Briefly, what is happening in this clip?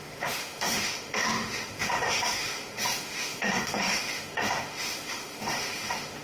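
Wooden spatula stirring and scraping green chillies and spice powder around a non-stick kadhai, in short, irregular strokes.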